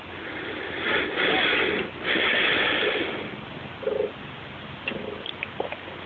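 A cat hissing twice, two breathy bursts about a second apart, followed by a few faint clicks.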